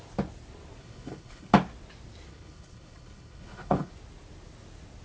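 Stiff cardboard flash cards being handled on a display board: four short knocks and taps as a card is lifted off and set aside. The loudest comes about one and a half seconds in.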